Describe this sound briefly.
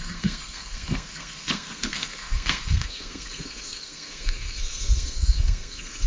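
Small birds chirping in quick series of short, high calls, over a low, uneven rumble.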